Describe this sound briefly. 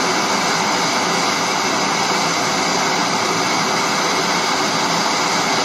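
Gas blowtorch flame roaring steadily as it heats the cylinder of a seized Briggs & Stratton engine, with penetrating oil burning in the bore to free the stuck piston and valves.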